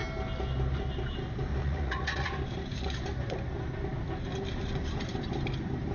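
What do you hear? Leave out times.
Steady low rumble of street traffic. Over it, a steel spoon clinks against steel serving bowls.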